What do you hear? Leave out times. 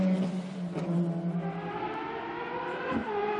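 Ferrari FXX V12 engine running.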